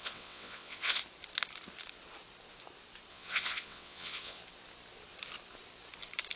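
Dry twigs and fallen branches crackling and snapping in scattered bursts as a person pulls at them and pushes through brush.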